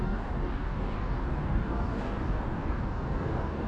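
Steady rushing outdoor city noise with a deep rumble: street traffic and wind on an action camera's microphone.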